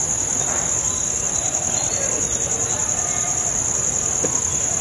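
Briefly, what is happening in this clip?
Steady high-pitched drone of crickets and other insects.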